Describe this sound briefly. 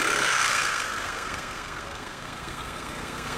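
Street traffic with a large vehicle passing.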